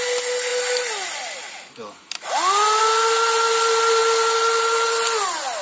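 Electric track drive motor of a WLtoys 16800 RC excavator whining as it drives one track to turn the machine. The steady whine winds down about half a second in. After a click it winds up again, runs steadily for about three seconds, and winds down near the end.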